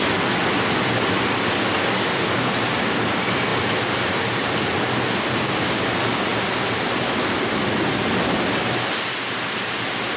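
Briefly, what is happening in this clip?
Heavy thunderstorm downpour: a steady, loud rush of rain with scattered faint ticks of drops.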